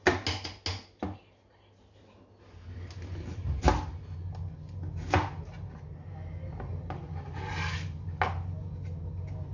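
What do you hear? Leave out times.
Knife chopping vegetables on a cutting board.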